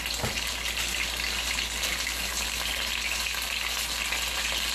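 Chicken meatballs sizzling in shallow oil in a frying pan, a steady crackling hiss, with one light knock about half a second in as metal tongs turn them.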